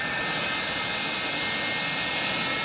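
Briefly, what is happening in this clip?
McDonnell Douglas MD-87 air tanker's twin rear-mounted Pratt & Whitney JT8D turbofans running at taxi power: a steady jet roar with high turbine whines.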